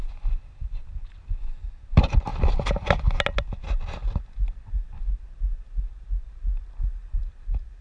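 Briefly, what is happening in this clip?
Mountain bike riding over a dirt singletrack, heard through a bike-mounted action camera: irregular low thuds and rumble from the bumps and wind on the microphone.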